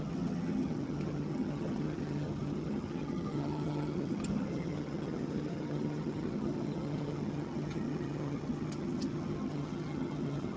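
Cabin noise of a Boeing 737-400 taxiing, heard from a window seat over the wing: a steady, low hum from its CFM56-3 turbofan engines and the airframe rolling on the apron.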